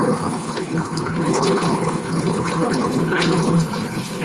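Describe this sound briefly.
Kitchen faucet running from a pull-down spray head into a stainless steel sink, the stream splashing over a hand held under it.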